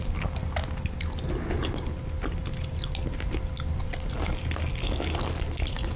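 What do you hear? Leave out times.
Close-miked chewing of a mouthful of green-sauce noodles and fried jack mackerel: wet mouth clicks and small crunches throughout.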